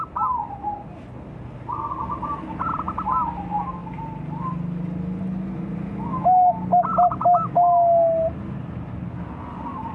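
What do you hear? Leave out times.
Young Bangkok-strain zebra dove (perkutut) cooing in repeated phrases.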